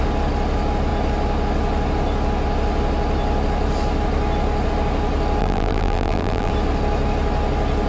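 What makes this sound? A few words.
bus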